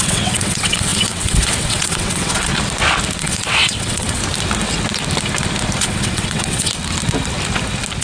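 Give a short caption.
Charcoal fire crackling and popping under a whole pig roasting on a spit, with many irregular sharp pops.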